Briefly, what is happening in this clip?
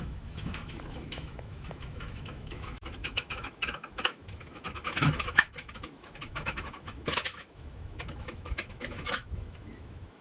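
Phillips screwdriver backing out screws from a sliding screen door's bottom rail: irregular scraping and small clicks of the tool against the screw heads and frame. There are a few sharper clicks.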